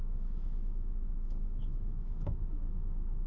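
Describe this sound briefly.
Renault refuse truck's diesel engine running, heard from inside the cab, with scattered clicks and knocks.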